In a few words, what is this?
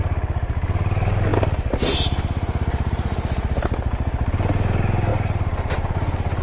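motorcycle engine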